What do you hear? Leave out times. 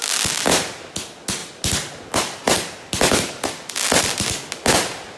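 Aerial fireworks going off in a rapid barrage.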